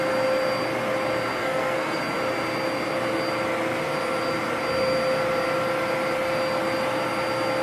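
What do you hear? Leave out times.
Dyson upright vacuum cleaner switched on.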